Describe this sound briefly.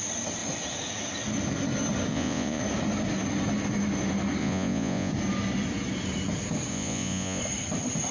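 A freight train of tank wagons rolling past.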